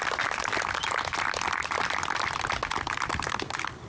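A small crowd applauding, a dense patter of hand claps that stops abruptly at the end.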